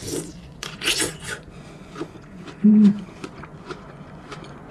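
Close-miked eating sounds from fruit being bitten and chewed: a few short wet, crunchy bursts, the loudest about a second in. About three seconds in there is a brief closed-mouth hum.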